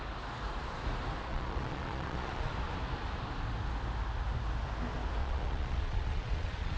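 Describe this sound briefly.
Steady wind noise on a GoPro's microphone from riding a bicycle through wet city streets, with a constant low rumble of road and traffic noise underneath.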